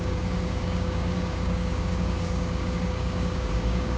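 Steady drone of an engine running, a low rumble with a constant higher hum over it; the rumble grows heavier near the end.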